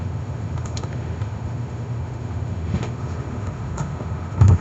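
Clicking at a computer while text is selected and copied: a few soft clicks, then two louder clicks close together near the end, over quiet room tone.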